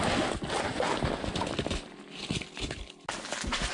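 Irregular rustling and scattered light knocks of clothing and fishing gear being handled as someone moves about, bringing a fish up through the ice.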